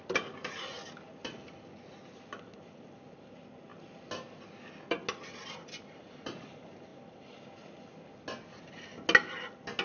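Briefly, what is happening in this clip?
A stainless steel ladle and spoon scraping and knocking against steel pots as thick tomato sauce is stirred and ladled. Scattered metallic clinks and clatters.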